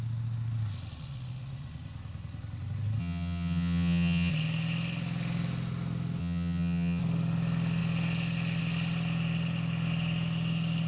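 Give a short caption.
Kirovets K-700-class tractor's tuned diesel engine under full load pulling a brake sled.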